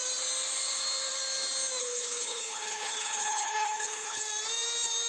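Crown CT11023 710-watt trim router running at full speed, its motor giving a loud, steady high whine with overtones while the bit cuts a decorative profile along the edge of a wooden board. The pitch dips slightly about one and a half seconds in as the bit takes load and lifts a little near the end.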